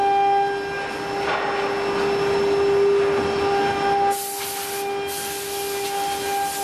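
CNC router machinery running with a steady high whine. In the second half it is broken by several bursts of hiss as the machine unloads the finished MDF panels off its bed.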